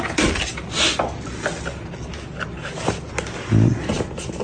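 Scattered light clicks and knocks of small hard objects being handled, with a short low hum from a man's voice about four seconds in.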